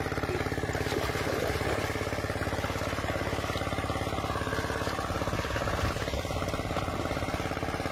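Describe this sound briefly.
An engine running steadily at constant speed.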